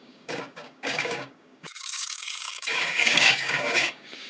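Metal wire whisk beating pancake batter in a plastic mixing bowl, a rattling scrape of wire against the bowl: a few separate strokes at first, then about two seconds in a longer run of fast whisking.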